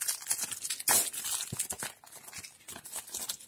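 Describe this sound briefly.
Foil trading-card booster pack being torn open by hand.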